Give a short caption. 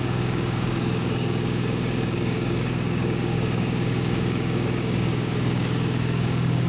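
An engine idling steadily, a constant low hum.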